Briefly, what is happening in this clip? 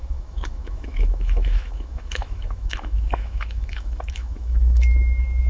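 Close-miked eating sounds: chewing and biting on a soft cream cake with chocolate crumbs, full of small wet mouth clicks, with a metal spoon scraping through the cake in its paper box.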